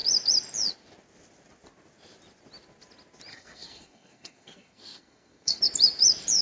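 A songbird singing a quick phrase of high, sliding notes, each phrase about a second and a half long, heard twice about six seconds apart. Softer bird calls come in between.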